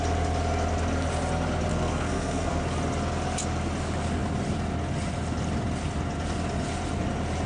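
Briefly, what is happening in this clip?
Perkins 4-108 four-cylinder marine diesel running steadily with a low, even hum.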